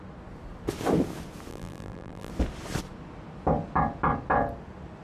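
Four quick knocks on a door, evenly spaced and ringing briefly, preceded by a click and a couple of lighter thuds.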